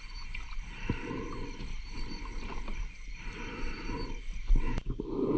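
A diver's breathing heard underwater: a series of rough, rumbling breaths, each about a second long with short gaps between them, the loudest one near the end.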